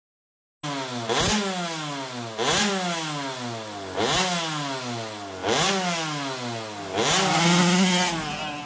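KTM 85 two-stroke engine on a quad being revved hard about five times: each rev climbs sharply and then slowly dies away. The last rev, near the end, is held longest.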